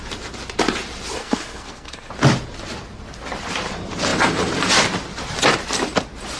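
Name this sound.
packing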